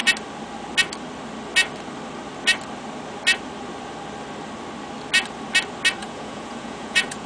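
Home-built security keypad beeping once for each key pressed as a code is entered: nine short high beeps, unevenly spaced, over a steady background hum.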